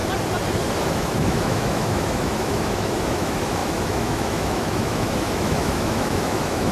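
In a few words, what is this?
whitewater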